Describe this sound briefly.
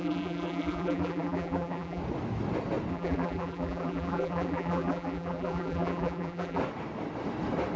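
Former JR 205-series electric commuter train running along the tracks, wheels clacking over the rail joints in a dense, steady rattle.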